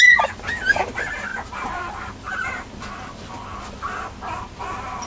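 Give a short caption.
Mame shiba puppy whimpering and whining in short, high, wavering calls.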